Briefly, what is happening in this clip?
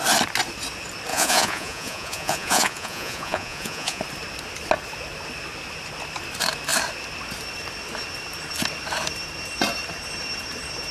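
A cleaver chopping lemongrass, galangal and chilies on a wooden chopping board.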